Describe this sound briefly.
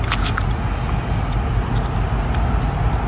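Aerosol lubricant hissing faintly out of an extension straw onto the blower motor's shaft bearing, a bearing that sounded dry when turned by hand.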